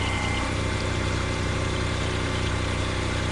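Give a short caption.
Champion 4750/3800 portable generator engine running steadily under load.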